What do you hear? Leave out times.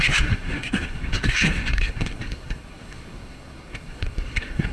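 Water splashing and slapping around a small aluminium boat, with scattered knocks on the hull.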